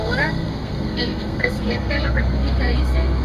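Low engine rumble of a passing motor vehicle, growing louder about halfway through, under quiet talking.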